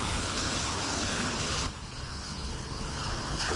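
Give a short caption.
Self-serve car wash pressure wand spraying high-pressure water against a pickup truck's body panels: a loud, steady hiss over a low hum.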